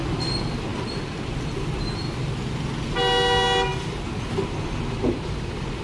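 Steady low rumble of road traffic and a heavy truck's engine running as the truck turns. A vehicle horn honks once, a single steady tone lasting under a second, a little over two and a half seconds in.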